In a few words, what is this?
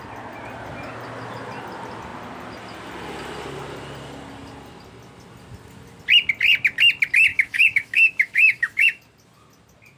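leafbird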